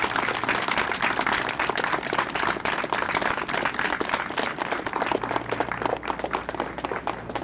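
Crowd applauding, many hands clapping steadily.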